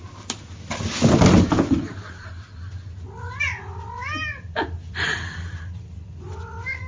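A loud thump and rustle about a second in, then a cat meowing twice, with a fainter meow near the end.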